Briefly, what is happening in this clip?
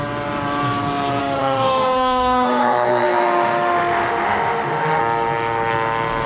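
Radio-controlled model warbird airplane engines and propellers running in flight, their pitch sliding as the planes pass.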